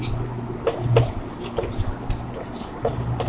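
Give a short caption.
Chalk writing on a chalkboard: an irregular run of short taps and scratchy strokes as letters are written by hand.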